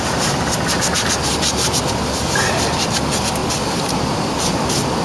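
Cloth rag rubbing over a Model A Ford engine block in quick, uneven scrubbing strokes, wiping off grease with surface-prep solvent before painting.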